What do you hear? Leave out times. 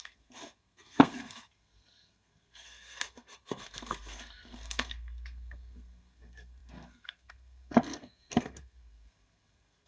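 Gritty pumice-and-potting-soil mix poured from a scoop into a bonsai pot and worked in with the hands.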